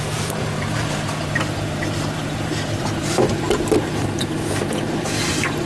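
Food being handled in a styrofoam takeout box: a few short clicks and soft squishes, clustered about three and a half to four seconds in, over a steady low hum.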